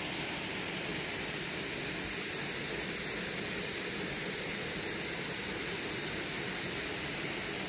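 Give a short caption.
Waterfall pouring into a pool.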